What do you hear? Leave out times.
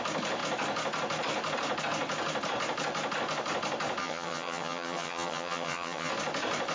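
Black domestic sewing machine stitching cloth.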